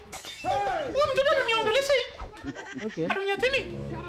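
Speech only: a man talking in a lively, pitch-swinging voice.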